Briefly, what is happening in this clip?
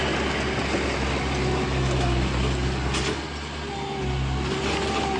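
Heavy diesel engine of earthmoving machinery running steadily.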